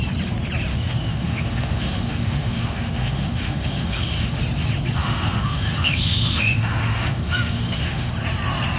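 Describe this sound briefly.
A roost of wading birds, mostly white ibises, calling.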